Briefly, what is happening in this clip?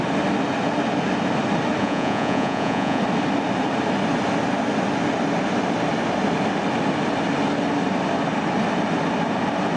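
Caterpillar 320C tracked excavator's diesel engine running steadily while it digs, a constant mechanical drone with no pauses.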